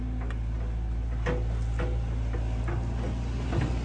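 Sumitomo SH long-reach excavator's diesel engine running with a steady low drone, with irregular short knocks and clicks from the working machine as the long arm swings out and the bucket goes into the water.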